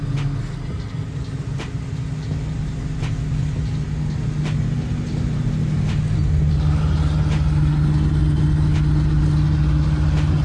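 Pontiac G8 GT's V8 engine heard from inside the cabin while cruising: a steady low drone that grows louder from about six and a half seconds in as the car speeds up. Faint ticks come about every second and a half.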